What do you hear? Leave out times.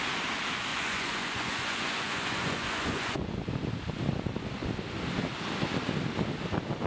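Flash flood of muddy red water rushing and churning, a loud steady rush of water.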